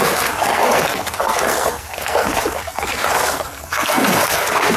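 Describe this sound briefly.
Shallow muddy water sloshing and splashing in irregular strokes as a person wades through it.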